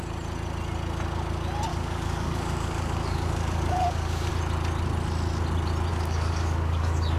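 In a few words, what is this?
boat engine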